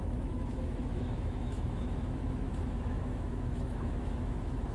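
Steady low mechanical drone with one constant hum tone running through it, unchanging throughout.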